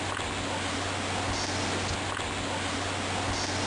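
Steady hiss-like noise with a low, even hum under it and two faint short clicks, about two seconds apart.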